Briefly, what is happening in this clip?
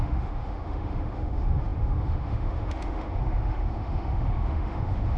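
Mountain bike rolling fast over smooth concrete, its knobby tyres giving a steady droning hum under heavy wind rumble on the handlebar camera.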